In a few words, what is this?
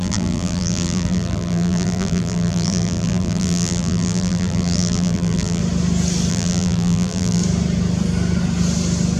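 engine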